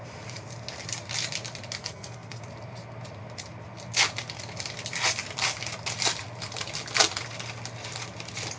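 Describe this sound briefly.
Hands handling trading card packs.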